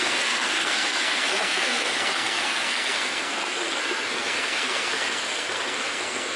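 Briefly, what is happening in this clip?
Shallow forest stream running over rocks: a steady rush of flowing water.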